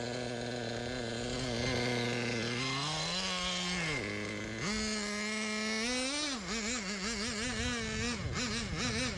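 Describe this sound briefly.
Traxxas Jato 3.3 nitro RC car's two-stroke glow engine running.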